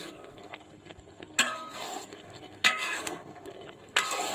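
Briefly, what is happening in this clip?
Taro stolons frying in a pan with a steady sizzle and a few clicks.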